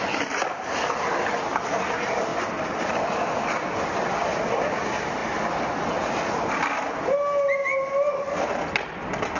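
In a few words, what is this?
skateboard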